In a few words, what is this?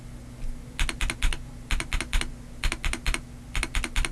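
mechanical keyboard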